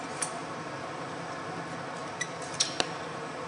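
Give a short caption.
Glassblowing hand tools clinking sharply against glass and the steel blowpipe.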